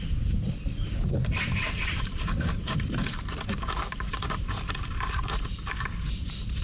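A cat's front claws scratching a weathered wooden post: a rapid run of short scratching strokes from about one and a half seconds in until near the end.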